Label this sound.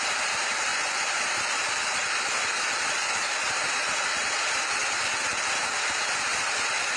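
drilling rig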